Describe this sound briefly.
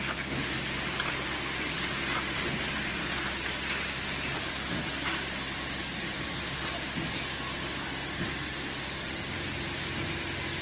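Automatic bag-on-valve aerosol filling and crimping line running: a steady mechanical hum with hiss and occasional faint clicks from the machines.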